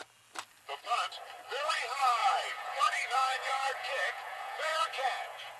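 Mattel Talking Monday Night Football sportscaster voice unit playing a small battery-driven play record: a click as the lever is pushed, a few crackles, then a recorded announcer calling a play through the toy's small speaker, the voice thin and tinny with no bass.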